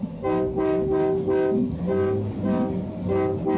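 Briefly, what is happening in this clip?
Truck air horns of the multi-tone, train-horn type, blown in short rhythmic blasts of a chord, over and over.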